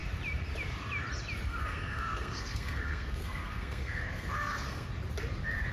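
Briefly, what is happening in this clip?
Several birds calling faintly.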